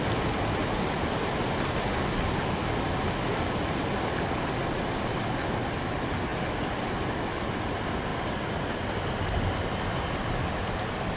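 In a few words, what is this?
rain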